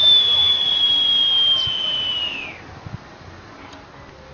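A single high whistle held for about three seconds, sliding slowly lower and dropping away near the end.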